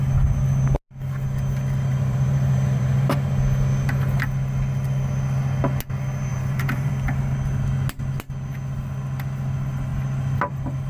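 A steady engine drone, with a few sharp metal clicks and taps from a socket wrench tightening the gearbox cover bolts. The sound cuts out briefly about half a second in.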